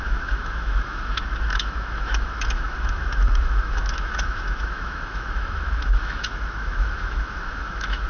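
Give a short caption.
Light metallic clinks of harness clips and carabiners, scattered irregularly over a steady high-pitched drone, with a low rumble of handling and wind on the head-mounted camera's microphone.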